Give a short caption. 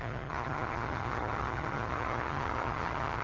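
Volkswagen Golf R estate's turbocharged 2.0-litre four-cylinder driving hard on track.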